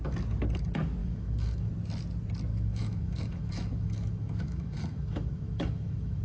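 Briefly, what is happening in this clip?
Socket ratchet wrench on an extension with a 10 mm socket, clicking as it backs off a side-view mirror mounting nut inside a car door.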